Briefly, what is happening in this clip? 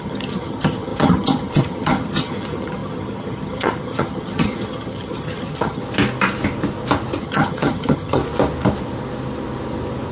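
Utensil knocking and clacking against a stainless steel mixing bowl as a wet batter of somen noodles, kimchi and egg is stirred.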